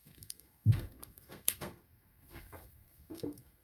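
Handling and snipping open a mesh net bag of glass marbles: scattered light clicks and rustles, with a soft thump about a second in.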